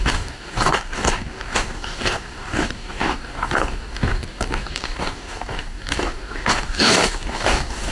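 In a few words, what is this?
footsteps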